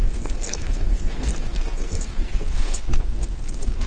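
Wind buffeting the microphone with a steady low rumble, over a run of quick light clicks and rustles from a battery-powered weasel ball toy rolling and flopping its tail through dry grass.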